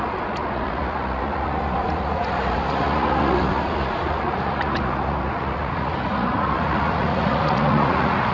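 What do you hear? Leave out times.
Steady noise of passing road traffic that swells and fades, with a few brief bird chirps.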